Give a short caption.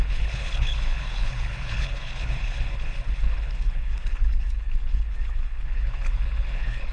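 Steady deep wind rumble on the camera's microphone, mixed with tyre and drivetrain noise from a mountain bike riding fast down a dirt trail.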